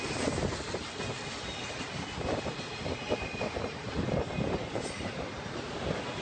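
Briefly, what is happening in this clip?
Enclosed autorack freight cars rolling past at trackside: a steady rumble of steel wheels on rail with irregular clacks over the rail joints, and faint high-pitched squeals now and then.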